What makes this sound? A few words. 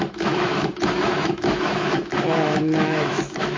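food processor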